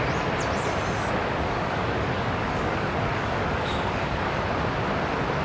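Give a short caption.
Senpiro Falls waterfall rushing in a steady, unbroken wash of water noise, with a few faint high chirps now and then.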